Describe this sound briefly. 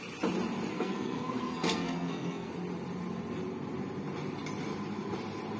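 Toyohashi Railroad streetcar running past slowly and taking a tight curve, with a steady running noise and low hum.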